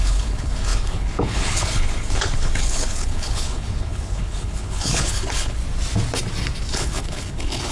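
Paper rustling and handling noise from folded paper signatures being turned and pressed flat while a book's text block is hand-sewn onto tapes, with a few sharp clicks and short swishes.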